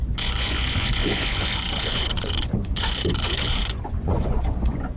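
Fishing reel's clicker ratcheting rapidly as a running fish pulls line off. It goes in spurts with brief pauses and eases off about four seconds in.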